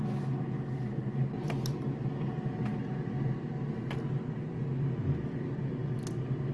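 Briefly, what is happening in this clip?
Air fryer running: a steady fan hum with a low drone, and a few light clicks scattered through it.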